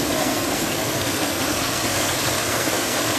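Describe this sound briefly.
Small waterfall pouring into a rock pool: a steady, even rush of falling water.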